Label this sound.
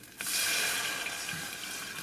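frying pan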